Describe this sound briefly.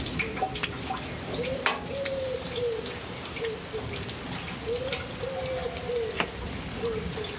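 Steady rain falling, with many close drops ticking.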